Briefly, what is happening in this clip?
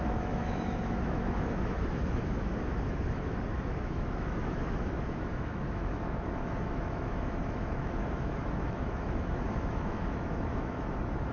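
Steady wind rush from a motorcycle riding at road speed. Under it runs the engine of a Honda CBR250RR, a parallel twin, cruising.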